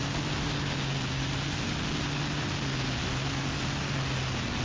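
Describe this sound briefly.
John Deere superstock pulling tractor's diesel engine working hard under load on a pull, heard from on board.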